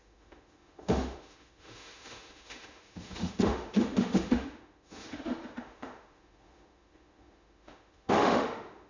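A cardboard box and a plastic-wrapped 12-inch subwoofer being handled. There is a thump about half a second in, then rustling with a quick run of knocks through the middle, and a sharp, loud thump near the end.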